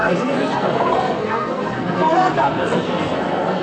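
Crowd chatter: many voices talking over one another at once in a large, busy hall.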